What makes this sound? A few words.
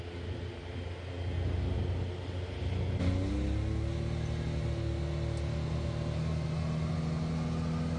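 UTV engine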